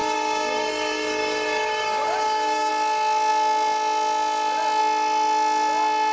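Diesel locomotive air horn blowing one long, continuous blast, with several tones sounding together at a steady pitch.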